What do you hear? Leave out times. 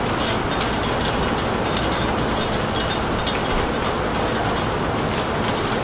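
Steady rain falling, with many sharp ticks of individual drops striking surfaces.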